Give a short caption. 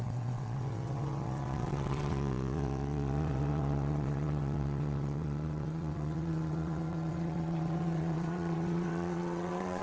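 Supercharged M50 straight-six of a BMW E36 325i Compact, heard from inside the cabin, accelerating under load with its note rising slowly and steadily.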